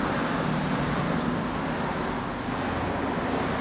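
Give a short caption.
Kawasaki ZRX1200R's inline-four engine idling steadily through a Nojima FASARM racing exhaust, with no revving. Road traffic passes behind it.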